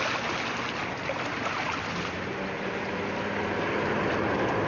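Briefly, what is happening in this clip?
Shallow creek water rippling steadily over stones.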